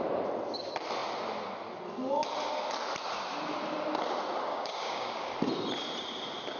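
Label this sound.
pelota ball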